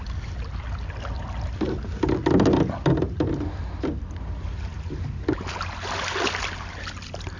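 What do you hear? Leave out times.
Epic V9 surfski under way: irregular splashes of paddle strokes and water rippling along the hull over a steady low rumble.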